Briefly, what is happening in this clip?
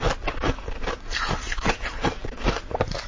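Chunks of ice being bitten and chewed close to a clip-on microphone: a dense, continuous run of loud crunches and cracks.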